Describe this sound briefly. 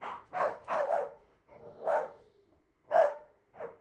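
Staffordshire bull terriers barking while play-fighting: short, sharp barks coming in quick runs of two to four, with brief pauses between.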